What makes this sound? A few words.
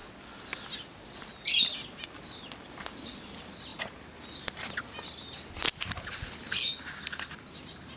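birds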